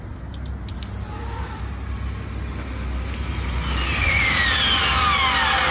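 Electric RC drag car's motor whine, rising in level and falling in pitch through the second half as the car slows near the microphone, with tyre rumble on asphalt underneath.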